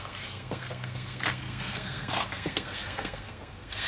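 Hurried, irregular footsteps and small knocks of two people moving quickly around a pub bar, over a low steady hum.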